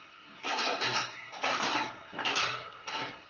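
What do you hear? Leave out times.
Sheet-metal gutter flashing being handled and struck with a hand tool: short bursts of metal clatter.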